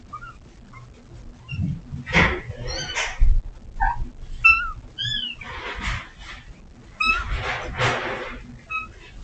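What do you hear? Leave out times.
Kittens mewing: short, high, bending calls, repeated at irregular intervals, with brief rustling noises between them.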